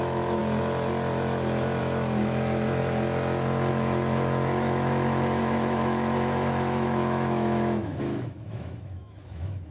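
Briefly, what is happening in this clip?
Ford F-series pickup's engine under full load pulling the sled.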